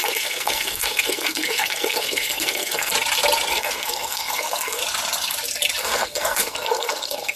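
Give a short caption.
A blade chopping into a wooden board.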